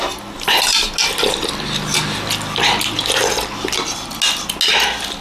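Metal spoons and forks clinking and scraping against soup bowls as several people eat, in short irregular clicks.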